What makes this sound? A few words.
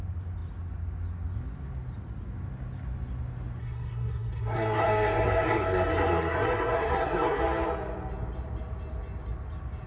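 train horn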